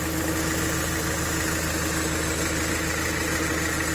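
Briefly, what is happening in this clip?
Mahindra XUV500's diesel engine idling steadily, driving its accessory belt over a newly replaced belt tensioner and pulleys.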